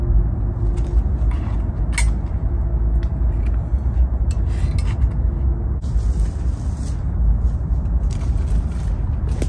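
Light clicks of wood on metal and one sharp clink about two seconds in as a split piece of firewood is set on top of a folding steel bushbox stove, over a steady low rumble.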